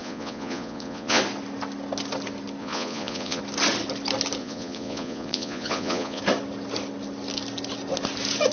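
Thin plastic reflector sheet of an LCD TV backlight crackling and clicking as it is handled and pressed down by hand over the LED strips, with the loudest crackles about one and three and a half seconds in. A steady low hum runs underneath.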